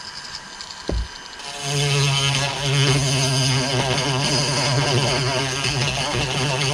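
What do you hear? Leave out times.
A rotary power-carving tool grinding wood in three bursts.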